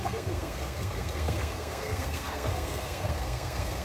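Rushing river water with a steady low rumble, as a stream flows through rapids and over a small waterfall.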